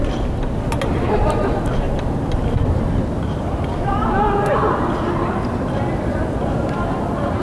Schloßbezirk, Karlsruhe, Germany - Walz fuer ein Plastik
the empty terrasse of the Schlosscafe where one plastic cup is dancing in the wind.